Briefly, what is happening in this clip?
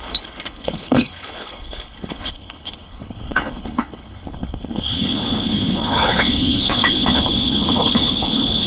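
Sparks struck at the burner of an Optimus remote-canister gas stove, a few sharp scrapes.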